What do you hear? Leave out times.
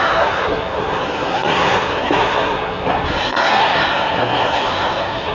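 Ice hockey play on a rink: skates scraping on the ice over a steady hiss, with sharp clacks of sticks and puck now and then.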